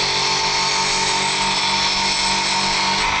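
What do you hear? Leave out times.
Electric motor with a wire brush wheel running steadily, its hum under a continuous scratchy brushing as a rusty steel bayonet blade is pressed against the spinning wire to strip the rust.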